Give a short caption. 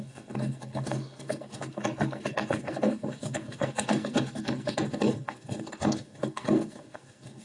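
Hand screwdriver turning a small screw into an aluminium track, a quick run of faint clicks and scrapes over a steady low hum.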